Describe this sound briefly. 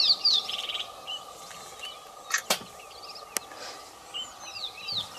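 Wild birds singing.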